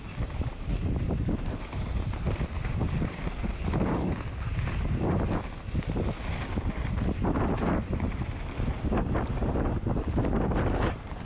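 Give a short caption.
Wind buffeting the microphone on a mountain bike riding fast down a dirt trail, with a continuous low rumble from the tyres and frequent short knocks and rattles from the bike over bumps.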